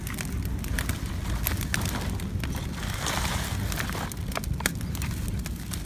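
Open wood fire crackling, with sharp pops scattered through and a short burst of hiss about three seconds in.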